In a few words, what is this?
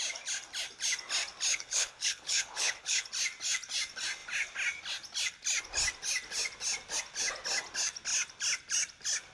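masking tape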